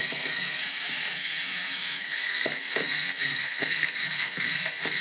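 Clockwork wind-up toy running: its spring motor whirs in a steady hiss, with irregular clicks and knocks as the toy moves and tips over on the tabletop.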